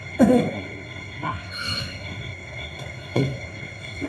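Crickets chirping steadily in a high, even tone. A loud, short, falling voice-like call cuts in about half a second in, and a brief high squeak follows about two seconds in.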